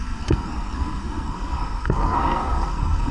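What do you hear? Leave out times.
Scuba diver's breathing heard underwater.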